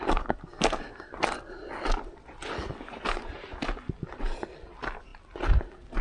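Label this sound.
footsteps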